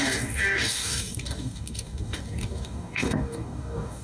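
Acrylic paint squirting and sputtering from an upturned squeeze bottle into a plastic cup, followed about three seconds in by two sharp clicks.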